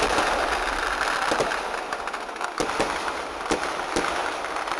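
Fireworks barrage: a dense, continuous crackle of many firecracker bursts, thinning after about two seconds into separate sharp bangs.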